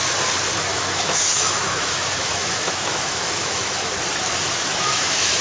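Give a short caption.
Steady hiss of heavy rain in typhoon wind.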